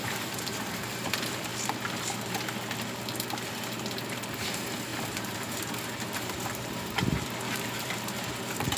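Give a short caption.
Pancake batter sizzling steadily as it fries in oil in a frying pan.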